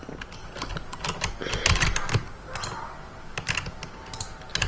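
Computer keyboard keys and mouse buttons clicking at irregular intervals as modifier keys are pressed and path points are clicked in.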